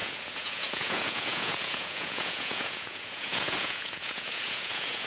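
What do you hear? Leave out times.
Continuous rustling and crackling of brush and dry leaves as people push through vegetation, with many sharp snaps and clicks.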